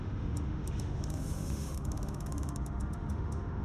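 Spinning reel's drag clicking in quick runs as a hooked fish pulls line off against it, over a steady low rumble.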